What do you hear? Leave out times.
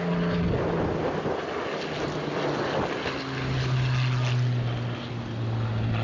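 Supermarine Spitfire's V12 piston engine and propeller droning as the fighter flies past.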